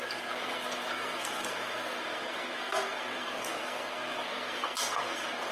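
Chicken stock poured from a carton into a stainless steel saucepan of hot pan liquid on an electric burner, over a steady hiss. Two sharp knocks, about three seconds in and again near five seconds.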